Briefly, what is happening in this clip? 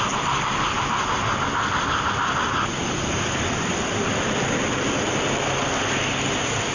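OO gauge model train running along the layout track close to the microphone.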